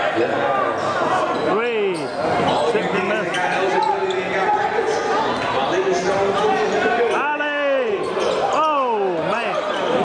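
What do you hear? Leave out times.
Basketball being dribbled on a hardwood gym court, with players' and spectators' voices echoing in the hall throughout.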